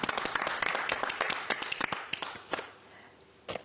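A small group clapping, with distinct separate claps that thin out and die away about two and a half seconds in, then a last couple of stray claps near the end.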